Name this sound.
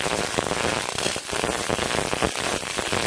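welder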